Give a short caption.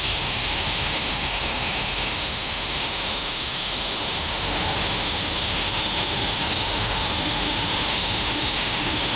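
Steady rushing air hiss in a car paint booth, from an air spray gun laying base coat and the booth's airflow, with a low steady hum underneath.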